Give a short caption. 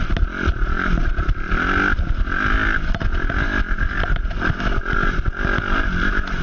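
Dirt bike engine heard close up while riding, its pitch rising and falling with the throttle, with frequent clattering knocks from the bike jolting over a rough, rocky trail.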